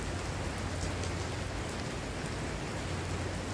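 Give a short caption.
Heavy tropical rain falling steadily on paving and other hard surfaces, an even hiss with a low rumble underneath that swells now and then.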